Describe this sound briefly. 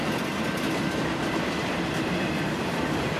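Train rolling past at speed, a long string of cars with its wheels running steadily on the rails.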